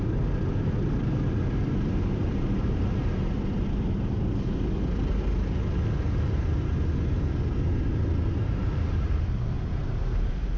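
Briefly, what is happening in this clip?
Tunnel car wash heard from inside the car: cloth washers scrubbing over the windshield and water spraying on the glass, loud and steady.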